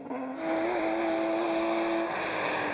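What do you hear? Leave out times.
Classic race car engines running hard in quick succession: first a high, steady note held at high revs.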